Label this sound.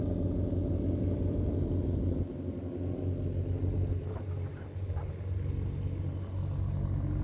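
car engine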